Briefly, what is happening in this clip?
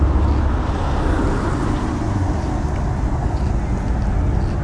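City street traffic: a steady rumble of cars going by.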